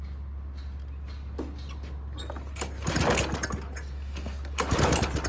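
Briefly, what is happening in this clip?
Briggs & Stratton lawn mower engine, cold after standing unused for 20 months.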